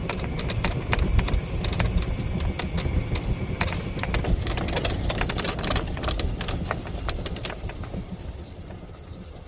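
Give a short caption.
Side-by-side UTV driving over a rough dirt track: a steady engine and road rumble, with frequent clattering rattles from the machine and its load over the bumps.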